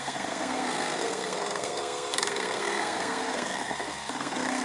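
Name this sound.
3D printer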